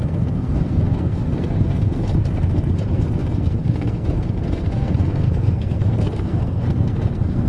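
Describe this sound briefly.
Vehicle engine and tyre rumble heard from inside the cabin, steady and low, while driving a snow-packed road.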